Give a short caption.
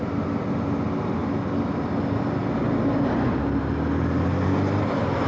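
Yamaha YBR-G motorcycle's single-cylinder engine running steadily at road speed, with wind and road noise, while overtaking a truck.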